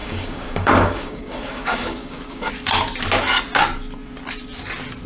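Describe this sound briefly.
Tabletop handling noises: a few knocks and taps, with some light rubbing, as a paper template, a wooden ball and a thin birch plywood sheet are moved and set down on a cutting mat.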